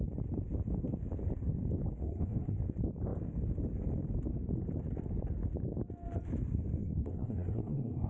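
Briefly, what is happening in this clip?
Wind buffeting the microphone of a bike-mounted camera on a fast mountain-bike ride along a dirt forest trail, with tyres rolling over dirt and frequent knocks and rattles as the bike hits bumps.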